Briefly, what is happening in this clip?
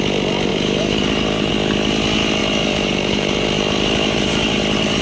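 Two-stroke gas chainsaw cutting through a fallen tree trunk.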